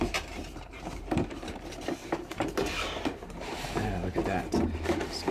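Cardboard packaging being worked out of a toy box: cardboard scraping and sliding against cardboard, with irregular taps and knocks.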